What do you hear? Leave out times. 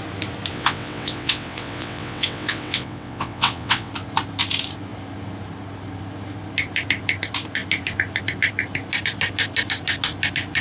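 Plastic model kit parts being cut from the runner and handled: scattered sharp plastic clicks and snips.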